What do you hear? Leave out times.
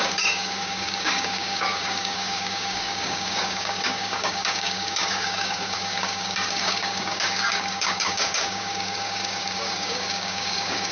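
A metal spoon stirring thick curry in a steel pan, scraping and clinking against the pan in several short bouts, over the steady sizzle and bubbling of the simmering sauce and a constant background hum.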